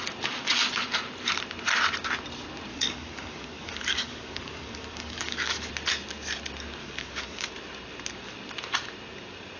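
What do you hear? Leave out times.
Clear plastic waterproof phone pouch being handled, crinkling and rustling, with scattered sharp clicks from its plastic clip closure and from the phone being worked inside it.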